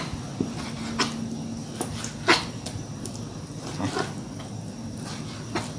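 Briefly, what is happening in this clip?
Kitchen knife slicing raw chicken thigh on a plastic cutting board: a series of irregular sharp taps as the blade meets the board.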